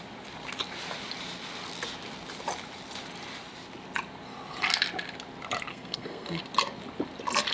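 Close-miked eating and drinking: wet chewing and lip smacks, and swallows from a glass mug of iced drink. Scattered short clicks, busier in the second half.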